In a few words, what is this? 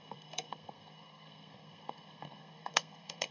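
electrical tape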